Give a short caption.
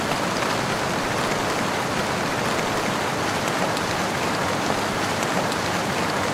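Steady rain falling, an even continuous hiss of rain on a surface.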